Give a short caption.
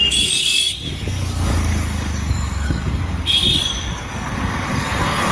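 Dense city road traffic.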